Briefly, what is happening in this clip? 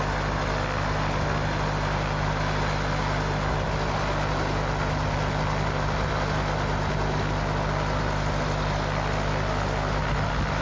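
Robinson R22 helicopter's air-cooled four-cylinder piston engine idling steadily after start-up, with the main rotor turning slowly.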